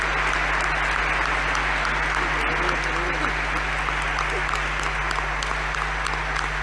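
Applause from a crowd in a hall, a steady patter of many hands with separate claps standing out, easing off slightly toward the end.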